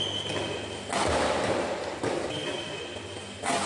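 Badminton rackets striking a shuttlecock during a doubles rally: sharp smacks just after the start, about a second in, and twice more near the end, each trailing a short echo in the hall.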